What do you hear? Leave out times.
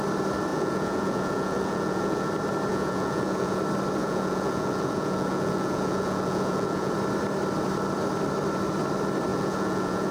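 Aeroprakt A22LS microlight's Rotax 912 flat-four engine and propeller in flight, heard from inside the cockpit as a loud, steady drone with airflow noise and no change in power.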